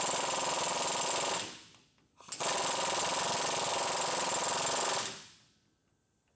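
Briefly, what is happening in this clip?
Pneumatic impact wrench hammering on a differential pinion nut in four runs.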